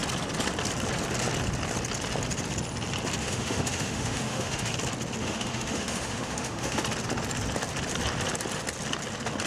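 Steady city street noise with a vehicle engine running low underneath.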